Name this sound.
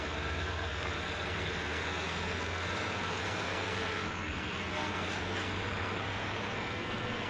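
haul truck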